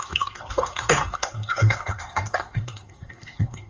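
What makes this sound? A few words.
pouring water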